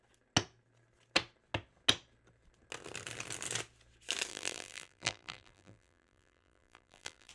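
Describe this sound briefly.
Tarot cards being shuffled by hand close to the microphone.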